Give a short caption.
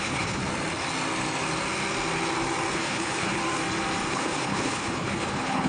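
Case IH STX485 Quadtrac's diesel engine idling at about 870 rpm, heard as a steady low hum inside the cab.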